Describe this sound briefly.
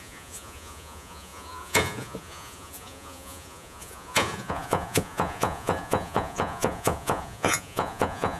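Cleaver chopping raw beef on a chopping board: sharp knocks.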